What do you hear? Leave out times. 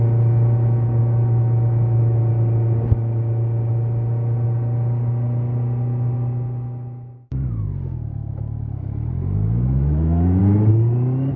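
Honda CB650R's inline-four engine and exhaust holding steady revs.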